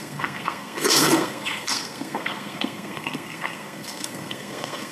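Close-miked eating: one loud slurp of a long, chewy malatang noodle strand about a second in, then soft wet chewing and mouth clicks.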